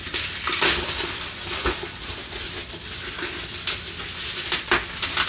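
Plastic wrap crinkling as it is handled and pulled at, with scattered sharp crackles, the loudest about a second in.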